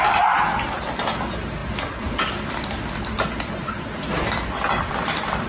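Dogs eating from metal food bowls: scattered small clicks and clinks against the bowls, with two louder clanks just after the start.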